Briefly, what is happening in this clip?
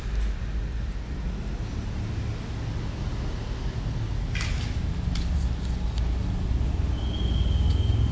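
Steady low rumble of background noise.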